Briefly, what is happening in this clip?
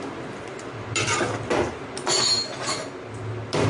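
A large steel spoon stirs a thick curry in a metal pot, scraping and clinking against the pot's sides in a series of separate strokes, about seven in all.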